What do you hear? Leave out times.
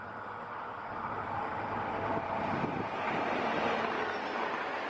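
Freight train approaching and passing close by.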